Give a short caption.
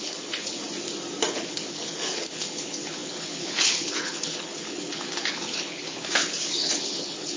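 Rice cutlets sizzling in hot oil in a metal kadhai, with scattered clinks and scrapes of a perforated metal skimmer against the pan and plate as the fried cutlets are lifted out.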